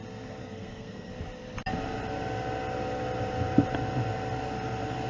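Paint-booth exhaust fan running with a steady hum. The hum gets louder suddenly about one and a half seconds in, and there is a single soft knock near the middle.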